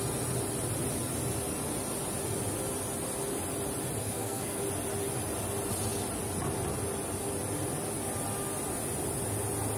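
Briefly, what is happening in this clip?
MC 1325 CNC router's spindle running while routing grooves into a wood door panel: a steady high whine over a steady hum.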